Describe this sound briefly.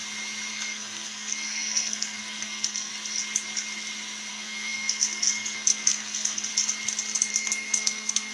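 Electric stand mixer running steadily as it whips egg whites.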